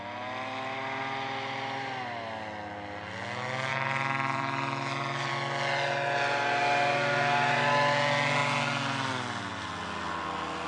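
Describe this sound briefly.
Powered paraglider's engine and propeller droning as it flies past overhead.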